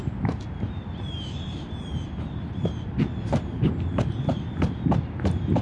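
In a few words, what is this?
footsteps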